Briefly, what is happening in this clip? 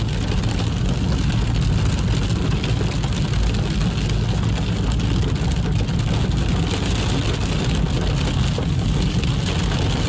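Heavy rain falling on a car's roof and windshield, heard from inside the cabin, over a steady low rumble of tyres on the wet road and the engine as the car drives.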